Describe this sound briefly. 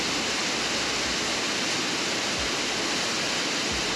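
Waterfall and rushing creek water in a narrow canyon, a loud, steady wash of falling water.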